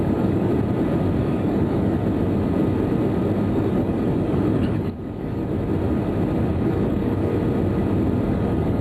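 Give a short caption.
Steady roar of a Boeing 737-300's engines and rushing airflow heard inside the cabin on final approach with the flaps down.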